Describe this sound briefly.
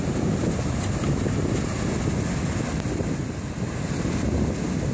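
Wind buffeting the phone's microphone in a steady, low rumble, with ocean surf breaking behind it.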